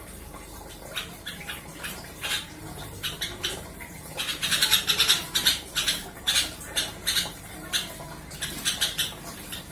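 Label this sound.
songbirds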